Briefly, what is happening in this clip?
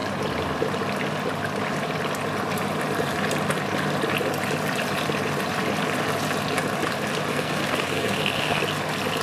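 Calf's liver frying in hot oil in a pan: a loud, steady sizzle that holds without a break.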